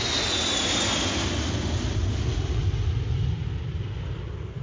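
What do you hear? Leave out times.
Jet airliners passing low overhead on approach with landing gear down: the turbofan engines give a high whine that falls in pitch as each plane goes over, over a low rumble.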